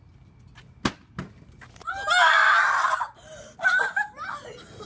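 Plastic water bottle hitting concrete: two sharp knocks about a second in, a flip landing. Then a long loud yell, followed by more short vocal sounds.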